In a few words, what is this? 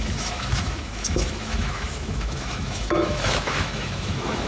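saucepan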